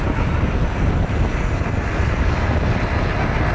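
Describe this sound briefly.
Steady low rumble of road and wind noise from a moving car in traffic.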